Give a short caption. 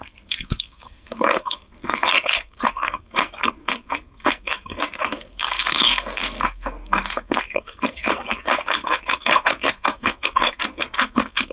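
Close-miked chewing and crunching of raw gizzard shad sashimi, eaten bones and all; the small soft bones crunch between the teeth.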